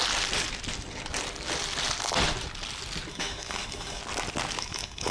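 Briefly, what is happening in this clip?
Plastic bubble wrap crinkling and rustling as hands handle a wrapped porcelain plate.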